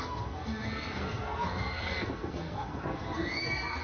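Riders screaming and shouting on a swinging fairground thrill ride, several voices at once with a long high scream near the end, over a steady low rumble.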